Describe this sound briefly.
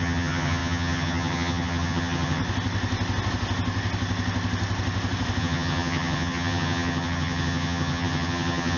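Honda Rancher 420 ATV's 420 cc single-cylinder engine starts.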